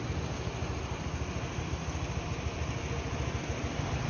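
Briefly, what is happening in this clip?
Road traffic going past.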